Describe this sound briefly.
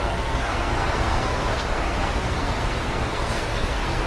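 Shimano Sedona spinning reel cranked steadily during a lure retrieve: a continuous low rumbling noise with a few faint ticks.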